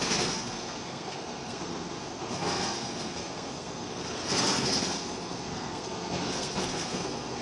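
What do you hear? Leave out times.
Inside a Scania L94UB Wright Solar single-deck bus on the move.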